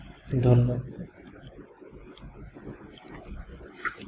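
A brief spoken sound about half a second in, then a few scattered light clicks of a computer mouse as layers are transformed in Photoshop.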